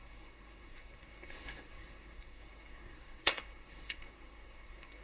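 A few faint computer clicks from a mouse. The sharpest comes a little under three and a half seconds in, with a smaller one just after.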